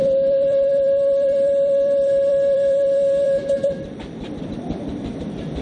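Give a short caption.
A 10¼-inch gauge 4-4-2 miniature steam locomotive running.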